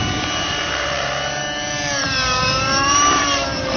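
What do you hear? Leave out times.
Align T-Rex 600N radio-controlled helicopter's nitro engine and rotor whining in flight, the pitch swooping up and down again and again as it flies aerobatic manoeuvres.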